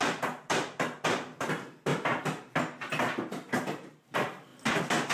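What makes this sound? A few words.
impacts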